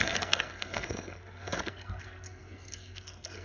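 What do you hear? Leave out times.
Ready salted crisps being crunched and chewed close to the mouth, in a series of short crackles.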